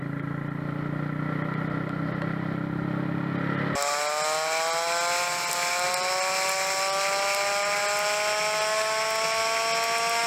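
A vehicle's engine and road noise running steadily and low. About three and a half seconds in it switches abruptly to a high-pitched engine whine that slowly rises, because the dashcam recording is being played back fast-forwarded.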